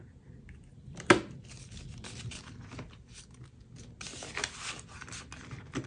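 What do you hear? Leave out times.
Paper banknotes and plastic cash envelopes being handled.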